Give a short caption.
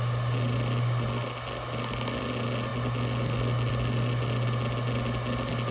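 Maxtor DiamondMax 17 160GB 7200 RPM hard drive running with a steady buzzing hum, an odd buzz that is normal for this model, with a few faint ticks here and there.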